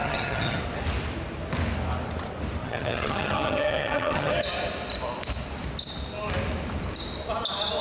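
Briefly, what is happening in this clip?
Basketball game play in a large echoing sports hall: the ball bouncing on a hardwood court, short shoe squeaks, and players' voices calling out.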